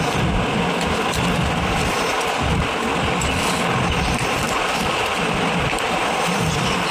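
A knife cutting soft besan barfi in a steel plate, with a few faint ticks where the blade meets the metal, over a steady background hiss and low rumble.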